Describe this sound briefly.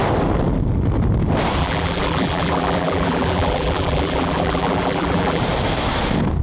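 Loud wind rushing over the microphone during a skydive freefall.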